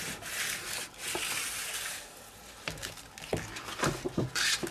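A large sheet of stiff paper being folded toward the centre and creased with a bone folder: a smooth rubbing stroke about one and a half seconds in, then paper crinkling and light taps near the end.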